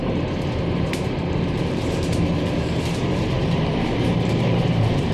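Scania K310UB city bus under way, heard from a rear seat: a steady low engine hum with road noise, growing slightly louder, and a couple of sharp rattles from the interior fittings.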